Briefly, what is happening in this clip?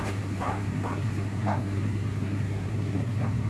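A steady low motor hum runs throughout, with short, scattered clucks from Aseel chickens on top.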